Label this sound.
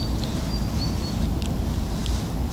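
fish unhooking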